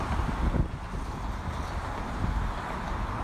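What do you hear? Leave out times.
Continuous road traffic noise from cars passing on the bridge's roadway.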